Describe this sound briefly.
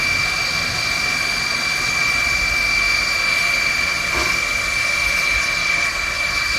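Steam tank locomotive Energie 507 (0-6-0T, built 1946) standing in steam: a steady high-pitched hiss with a constant tone running through it, and a few faint knocks.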